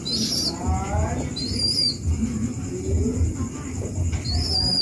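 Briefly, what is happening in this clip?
Baby pigeon's high, squeaky begging calls.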